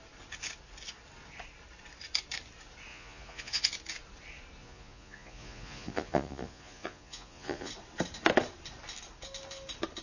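Irregular light clicks and small knocks of a kitchen knife and dishes as fruit is peeled and cut by hand, with two louder knocks in the second half.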